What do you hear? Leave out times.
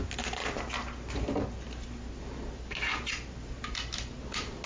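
Lego plastic pieces clicking and clattering as they are pulled off a built model and set down on a hard tabletop: scattered sharp clicks throughout.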